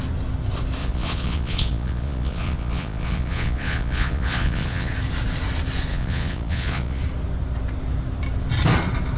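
Fillet knife slicing through a yellowtail snapper on a plastic cutting board: a run of short scraping strokes as the blade works the fillet free along the ribs, with one louder scrape near the end.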